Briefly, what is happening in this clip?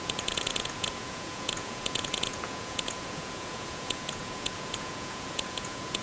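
Steady hiss with a constant high whine, and scattered light clicks over it, some in quick runs.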